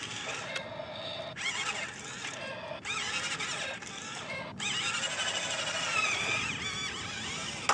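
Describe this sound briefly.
Toy State CAT remote-control toy excavator's electric gear motors whining, the pitch wavering and stopping and starting as the arm is worked.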